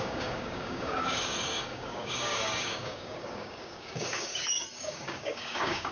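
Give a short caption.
Trieste–Opicina tramcar running on its rails, heard from the driver's cab.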